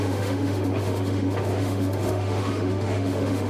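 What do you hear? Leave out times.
Commercial spiral dough mixer running steadily, its motor humming as the hook kneads a large batch of bread dough in the stainless bowl.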